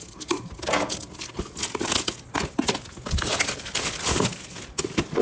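Plastic shrink wrap on a cardboard trading-card box being cut with scissors, then torn and crinkled off, in irregular crackles and sharp clicks, loudest near the end.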